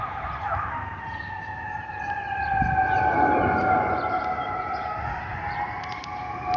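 Airbus A320-212 overhead, whistling from the fuel over-pressure protector (FOPP) vents under its wings. It is a howling tone pair, one steady and one sliding slowly down in pitch and then rising again near the end, over the low rumble of its jet engines.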